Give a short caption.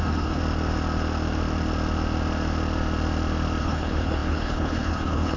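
TaoTao TBR7 motorcycle engine running at a steady, unchanging pitch while the bike cruises along a dirt road.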